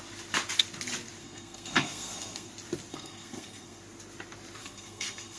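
A few light knocks and rustles from goods being handled at shop shelves, the loudest about two seconds in, over a steady low hum.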